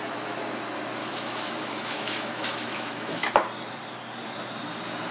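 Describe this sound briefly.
Wet handling sounds of a monkfish's liver being pulled from the body cavity by hand, over a steady kitchen hum.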